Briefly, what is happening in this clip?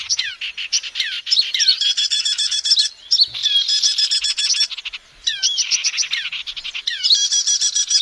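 Bird-lure recording of small songbirds.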